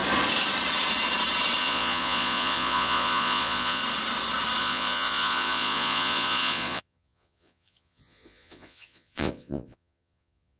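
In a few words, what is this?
table saw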